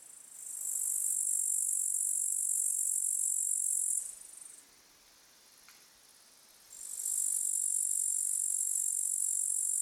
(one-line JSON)
{"title": "Lithuania, lone grasshopper", "date": "2011-08-03 18:10:00", "description": "lone grashopper at Armaliskiai mound...", "latitude": "55.66", "longitude": "25.72", "altitude": "131", "timezone": "Europe/Vilnius"}